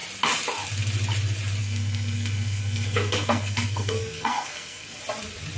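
Freshly churned homemade butter being stirred and scraped in a bowl, with soft wet noise and a few light clicks. A steady low hum runs under it, cutting out about four seconds in and returning near the end.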